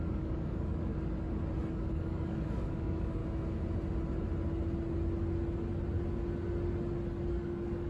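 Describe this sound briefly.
Volvo B7TL double-decker bus's six-cylinder diesel engine and driveline running under way, heard from inside the lower deck: a steady low rumble with a whine that rises slowly in pitch.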